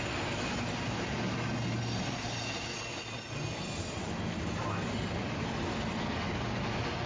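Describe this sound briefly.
Double-stack container freight cars rolling past: a steady, loud rumble and clatter of steel wheels on the rails.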